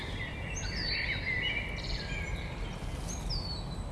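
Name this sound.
bird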